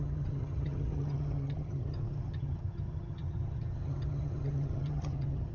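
Inside the cab of a 2015 Kenworth T680 semi truck: a steady low engine and road rumble while the truck turns, with the turn signal ticking about twice a second.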